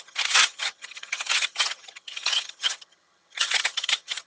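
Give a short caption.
Hardened painted coating on a ball of soft clay cracking and crinkling as hands squeeze and pull it apart, in many short, irregular crackly bursts with brief pauses between.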